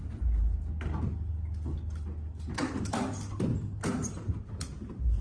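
A series of sharp knocks and clacks, about half a dozen, from workers fitting a large printed vinyl backdrop banner at its edges, over a steady low hum.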